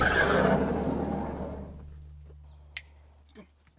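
Sliding side door of a 1987 VW Westfalia camper van rolled open, a rumbling slide that dies away over about two seconds. A sharp click comes about three seconds in, and a few light taps follow near the end.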